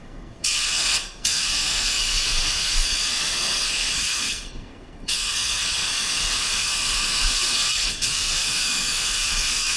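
Tuba TR300 HVLP spray gun hissing steadily as it sprays a pearl coat at 28 psi. The hiss starts about half a second in and runs in long passes, with short breaks as the trigger is released, the longest about four and a half seconds in.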